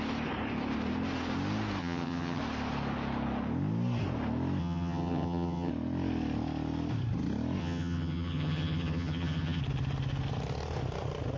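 Snowmobile engine running at speed, its pitch swinging up and down as the throttle is worked, then holding steady. Near the end a person shouts.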